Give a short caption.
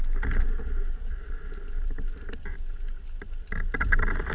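Underwater sound picked up by a freediving spearfisher's camera: a steady low rumble with crackling clicks and several sharp knocks.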